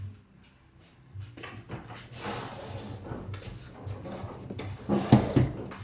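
Close rustling and knocking, as of things being handled near the microphone, with the loudest burst about five seconds in.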